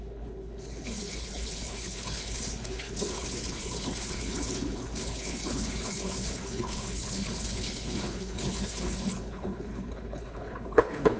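Kitchen tap running steadily for about eight seconds as water is drawn, then shuts off. Near the end come a few sharp clicks and crinkles as the aluminium foil pan is handled.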